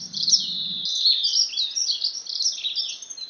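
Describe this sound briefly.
Songbirds singing.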